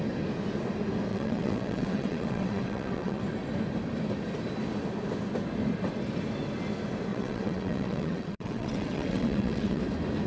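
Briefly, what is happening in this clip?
Loaded open hopper cars of a long freight train rolling steadily past at about 32 mph, a continuous rumble and rattle of wheels on rail.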